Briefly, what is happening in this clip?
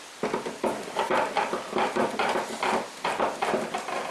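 Flathead screwdriver backing out the two mounting screws of a GFCI receptacle: a long run of faint small clicks and scrapes as the screws turn in their slots.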